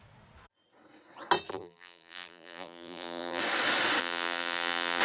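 An anar (flowerpot fountain firecracker) on a steel glass: a few light clicks and knocks, then its fountain catches with a hiss that builds from about three seconds in and becomes a loud, steady hiss.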